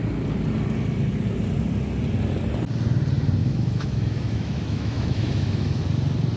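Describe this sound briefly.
Road traffic, mainly motorcycles and cars, passing along the road at a level crossing as a steady, swelling and fading rumble.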